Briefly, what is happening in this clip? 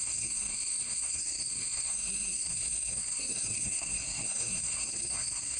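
Frogs croaking in three runs of short, repeated calls over a steady, high-pitched chorus of crickets and other insects.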